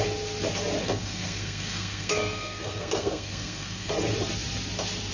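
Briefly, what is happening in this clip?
Masala-coated chicken sizzling as it is sautéed in a metal kadai.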